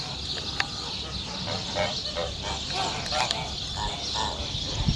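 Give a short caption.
Farmyard fowl, geese among them, calling in a steady patter of short calls.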